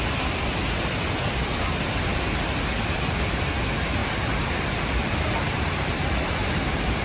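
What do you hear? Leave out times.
Horseshoe Falls' water pouring down close by, heard as a steady, unbroken rushing noise, heaviest in the low end.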